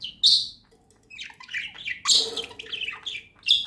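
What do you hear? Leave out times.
Budgerigar warbling chatter: a rapid, continuous run of short twitters and chirps with a few sharper, louder notes.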